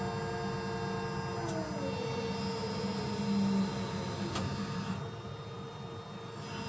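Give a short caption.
Ship's deck crane machinery, its hydraulic power unit, humming steadily with several tones.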